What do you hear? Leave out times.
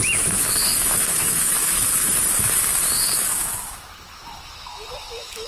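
Wet bush ambience at dusk.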